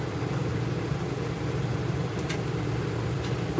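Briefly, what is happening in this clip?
Steady low machine hum inside a mobile dog-grooming van, unchanging throughout.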